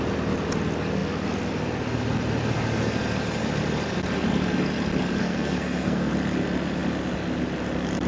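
Steady engine hum and road noise of a car driving along a city highway, heard from inside the moving car.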